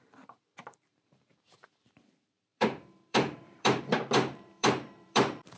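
Hammer blows on a steel drift, driving a steering head bearing race out of a 1978 Triumph Bonneville T140V's steering head: a steady run of about seven sharp, ringing strikes, two a second, starting nearly three seconds in after a few faint handling sounds.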